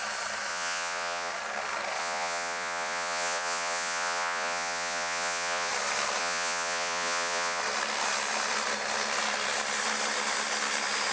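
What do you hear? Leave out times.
AgustaWestland AW109 twin-turbine helicopter running with its rotors turning as it taxis.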